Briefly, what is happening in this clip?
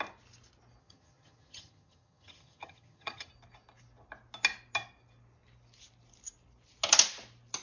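Small steel valve-train parts and hand tools clicking and clinking against a Ford 4R100 aluminium valve body casting as valves, springs and plugs are pried out and laid down.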